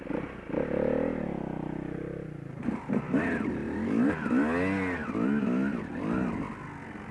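Yamaha YZ250 two-stroke dirt-bike engine running, then revving up and down in a series of throttle blips from about three seconds in.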